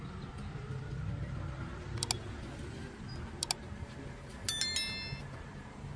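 Low steady rumble of street traffic, with two sharp clicks a second and a half apart and a brief bright metallic ring about four and a half seconds in, the loudest sound.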